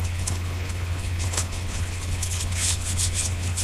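Pipe cleaner being twisted and bunched up by hand against corrugated cardboard pieces: soft, irregular rubbing and scraping, louder in the second half, over a steady low hum.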